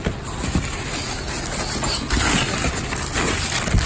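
Hands rummaging in a cardboard box: crumpled packing paper rustling and small objects knocking against each other, with a sharp knock near the end.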